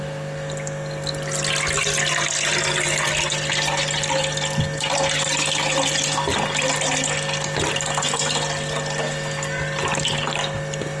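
Milk poured in a steady stream into a nonstick pan, a rushing, splashing pour that starts about a second in and stops near the end, over a faint steady electrical hum.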